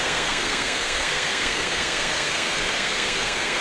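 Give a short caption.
Steady rush of river water spilling over a low stepped concrete weir.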